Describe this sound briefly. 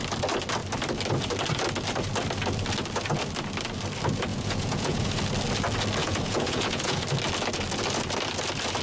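Heavy storm rain pelting the chase vehicle, a dense hiss packed with sharp individual impacts.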